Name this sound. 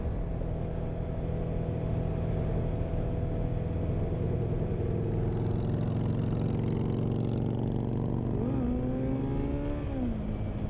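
motorcycle engine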